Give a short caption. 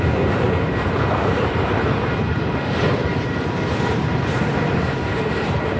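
Double-stack intermodal freight train rolling past: a steady rumble of steel wheels on rail, with rapid clicking as wheels cross rail joints and a thin, steady high whine over it.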